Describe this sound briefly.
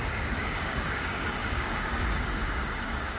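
Water spilling over a low weir in a shallow stream, a steady rushing noise, with wind buffeting the microphone in low rumbles.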